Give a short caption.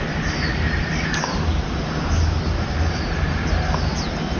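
Riverside ambience: small birds chirping in short, repeated calls over a steady high, thin insect whine, with a low steady rumble underneath.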